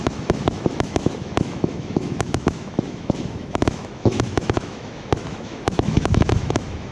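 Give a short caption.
Laurasse V firework compact (cake) firing a continuous volley.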